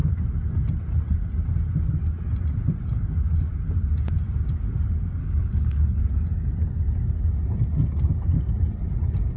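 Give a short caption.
Loud low rumble of a car driving over an unpaved gravel road, heard inside the cabin, with scattered sharp clicks of stones.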